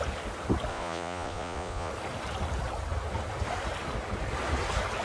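Wind buffeting the microphone over a steady wash of water along the hull of a small sailing yacht moving under sail. After a brief cut near the end, the rushing water and wind are louder and hissier.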